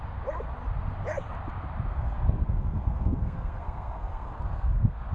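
A collie-cross dog giving two short, high yips while playing with a ball, about half a second in and again just under a second later, over a steady low rumble.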